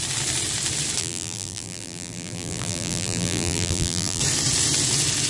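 Lamb burger patties and beef sausages sizzling on upturned grill grates used as a griddle on a hot grill. The sizzle eases slightly about two seconds in, then picks up again.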